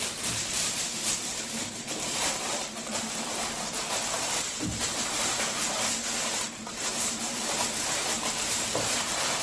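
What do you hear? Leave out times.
Aluminium foil crinkling and rustling as it is wrapped and pressed tightly around a roll, with a few short breaks.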